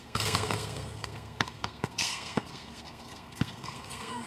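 Balls bouncing and thudding on a concrete court: irregular single knocks about every half second to second. A short loud rush of noise comes about a third of a second in.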